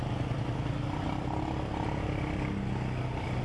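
Motorcycle engine running at low speed while riding through floodwater in heavy rain: a steady engine hum, its pitch rising a little near the end, over constant noise of rain and churned water.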